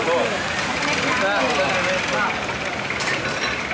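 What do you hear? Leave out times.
Background chatter of several voices over a steady mechanical hum, typical of the ambience at a busy floating-market stall.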